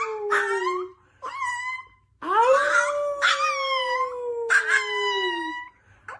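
A puppy howling in long drawn-out calls, each rising quickly and then sliding slowly down in pitch. One howl trails off about a second in, a brief call follows, then another howl of about three seconds, and a new one starts near the end.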